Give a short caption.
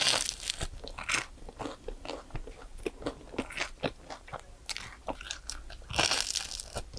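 Crunching bites into crisp croissant waffles (croffles), with chewing and small crackles in between.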